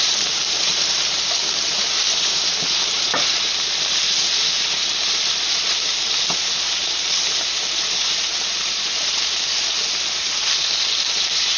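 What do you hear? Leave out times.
Chicken pieces sizzling steadily in oil in a nonstick frying pan while a wooden slotted spatula breaks them up and scrapes across the pan.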